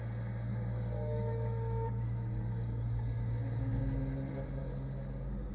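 Ambient drone: a low steady hum with a few held higher tones that come in and fade out.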